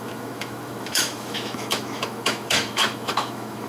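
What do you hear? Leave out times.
Irregular sharp clicks and taps of a small hand screwdriver tightening screws into the metal chassis of an all-in-one computer.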